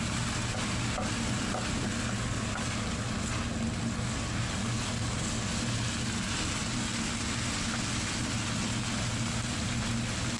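Diced bacon and onion sizzling steadily in a nonstick frying pan, stirred with a spatula that knocks lightly against the pan a few times in the first three seconds.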